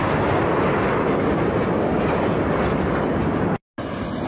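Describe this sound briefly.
Jet aircraft flying over in formation: steady, loud rushing jet noise.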